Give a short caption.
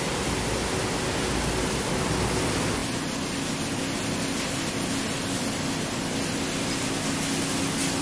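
Battery recycling line machinery running: a loud, even rushing noise of shredded material pouring over a vibrating screen.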